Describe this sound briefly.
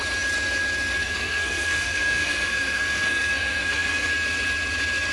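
Amtrak passenger train of Superliner bilevel cars rolling past as it pulls out, a steady rumble that grows slightly louder as it gains speed, with a steady high-pitched whine throughout.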